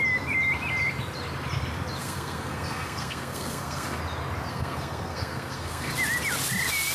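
Small bird chirping in short quick phrases, once about half a second in and again near the end, with a brief rush of hiss near the end.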